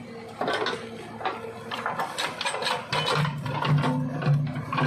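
JCB 3DX backhoe loader's diesel engine running while the backhoe bucket scrapes and dumps soil and stones, giving a run of knocks and rattles from about half a second in. About three seconds in, the engine note steps up and grows louder as the hydraulics take load.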